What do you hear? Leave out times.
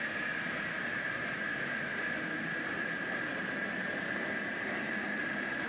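Heritage diesel locomotive working a train.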